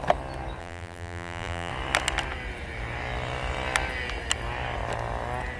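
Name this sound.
diesel locomotive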